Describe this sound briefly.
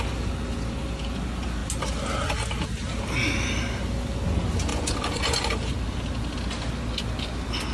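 Scattered sharp metallic clicks and clanks of hand tools being handled around a truck's brake caliper.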